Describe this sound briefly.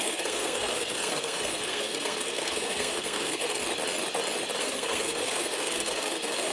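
Electric mixer running steadily, whipping three egg whites until they hold stiff peaks.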